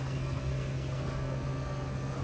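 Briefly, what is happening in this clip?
OBS Ford pickup's engine droning steadily at close to 100 mph, heard inside the cab over wind and road noise.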